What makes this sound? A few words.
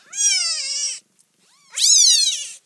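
kitten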